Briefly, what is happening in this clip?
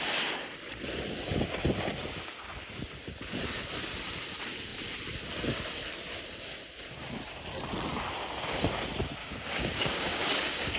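Skis hissing and scraping over snow on a downhill run, with wind rushing on the microphone.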